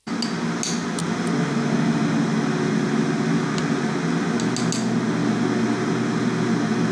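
Smeg electric kettle heating water: a steady rushing noise over a low hum that cuts off just before the end. A few light clinks from a small metal spoon scooping matcha powder from a tin sound over it.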